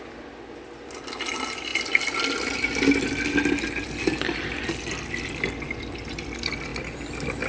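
Liquid poured from a bottle over a pork roast in a plastic liner bag: a faint, steady pouring and trickling that starts about half a second in, with a slightly rising ring from the bottle.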